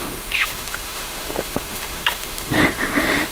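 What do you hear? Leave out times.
A woman whispering faintly and breathily, close to the microphone, with small mouth clicks in between.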